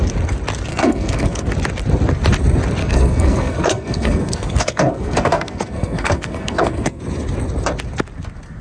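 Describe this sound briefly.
Large hailstones striking a vehicle and the ground in sharp, irregular knocks over a steady rush of wind and falling hail.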